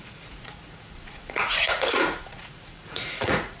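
Ink pad being tapped onto a large rubber stamp mounted on an acrylic block, a few light taps about one and a half seconds in and another near the end.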